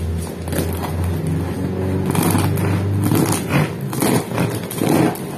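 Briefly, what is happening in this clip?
Bread knife sawing down through a crusty, seed-coated sourdough loaf.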